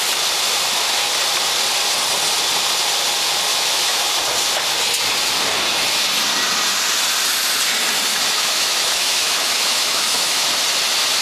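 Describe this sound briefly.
MAW Nottmeyer continuous drilling machine running: a steady, dense mechanical din with a strong hiss, even throughout, with no single strokes standing out.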